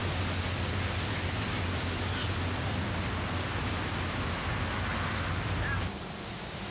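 Steady rushing of wind on the microphone, with the wash of small surf on the beach, low rumbling and hissing throughout; it drops noticeably in level a little after five and a half seconds in.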